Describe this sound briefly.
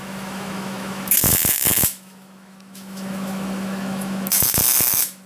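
Electric arc welding on a steel bracket.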